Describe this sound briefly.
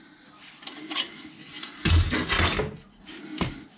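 Plastic model-kit parts trees being handled.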